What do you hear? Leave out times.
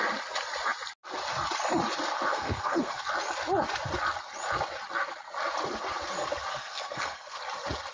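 Water splashing and sloshing as people wade and swim through a shallow river, many irregular splashes.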